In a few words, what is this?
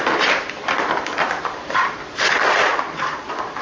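cat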